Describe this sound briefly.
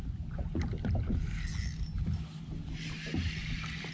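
Small waves slapping irregularly against the hull of a bass boat, over a low steady hum.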